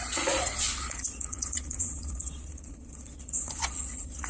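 Coolant gurgling and squirting in a BMW's expansion tank as the electric water pump runs its bleed cycle, pushing air bubbles out of the cooling system. Irregular wet spluttering, with a faint steady hum underneath.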